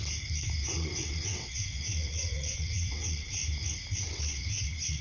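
Forest insects trilling in a steady pulsing rhythm, faint, over a low rumble.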